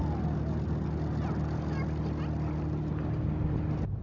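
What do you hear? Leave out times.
A small boat's engine running steadily under a noise of water and wind.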